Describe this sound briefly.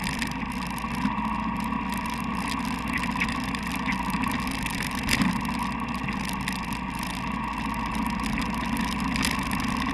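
Dual-sport motorcycle engine running steadily at trail speed on a dirt track, with scattered sharp clicks and knocks from the rough ground.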